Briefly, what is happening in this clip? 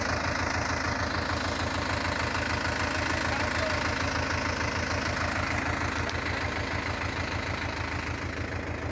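Diesel farm tractor engine running steadily at idle with an even, throbbing beat.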